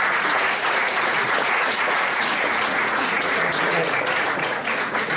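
Audience applauding steadily, the clapping trailing off slightly near the end.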